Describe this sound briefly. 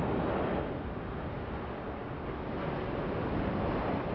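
Four GEnx turbofan engines of a Boeing 747-8 on final approach, giving a steady jet noise with a faint high whine that swells slightly as the airliner nears.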